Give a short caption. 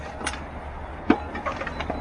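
Irregular light knocks and clicks of boots and hands on a fire engine's metal rear ladder and roof as a person climbs up, about a dozen in all, over a low steady hum.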